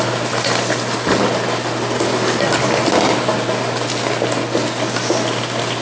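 Chicken pieces being stirred and turned in a thick sauce in an enamelled pot with a wooden spatula and a silicone spatula: scraping with a few light knocks against the pot, the most marked about three seconds in, over a steady low hum.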